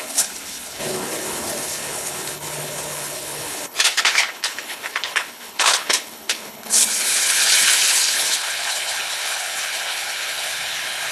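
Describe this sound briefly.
Cooking sounds.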